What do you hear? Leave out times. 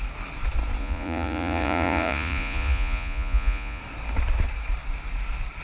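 KTM 300 two-stroke dirt bike engine revving up and falling back again and again as the bike is ridden hard along a woods trail, over a heavy low rumble.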